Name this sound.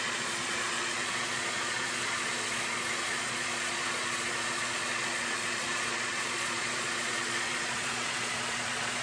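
shop vac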